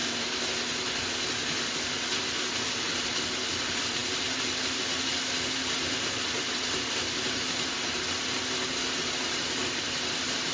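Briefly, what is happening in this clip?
Small electric ice-shaving machine running steadily with a constant motor hum and whine as it shaves ice.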